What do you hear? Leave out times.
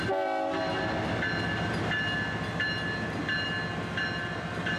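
Railroad crossing signal bell ringing over and over while an approaching diesel freight train sounds its horn, the train getting louder as it nears the crossing.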